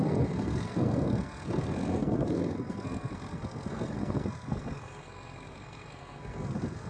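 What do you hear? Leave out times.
Heavy machine engine running steadily.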